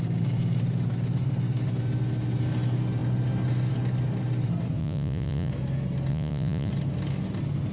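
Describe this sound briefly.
Bus engine idling steadily: an even low hum with slight rises and falls in pitch.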